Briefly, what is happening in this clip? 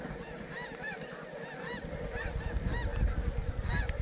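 Many overlapping snow goose calls, short high honks and yelps tumbling over one another, over a low wind rumble on the microphone.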